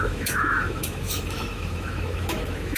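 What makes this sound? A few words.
crow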